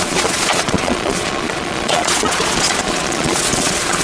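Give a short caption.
Yakisoba noodles frying in a hot frying pan, a steady sizzle full of small crackles and pops.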